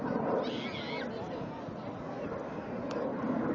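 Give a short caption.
Steady, distant noise of a MiG-29's twin turbofan jet engines flying a display, under indistinct nearby voices.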